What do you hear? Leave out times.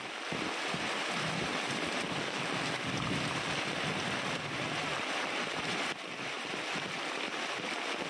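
Heavy rain falling as a loud, steady downpour hiss.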